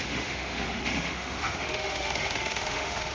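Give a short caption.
Diesel tractor engines idling steadily, among them a Mahindra 415 DI XP Plus, with a tracked excavator's engine running as it works, and a few brief knocks.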